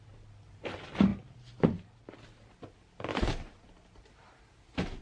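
A few separate thumps and knocks, the sharpest about one and two seconds in, with a longer, noisier one about three seconds in and a last knock near the end.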